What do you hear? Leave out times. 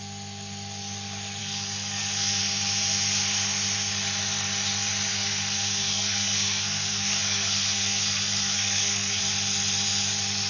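Hot air rework station (Quick 861DW) blowing through its nozzle onto the board.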